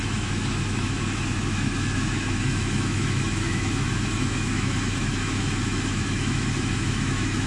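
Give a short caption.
A steady mechanical hum, like a motor running, strongest in its low tone.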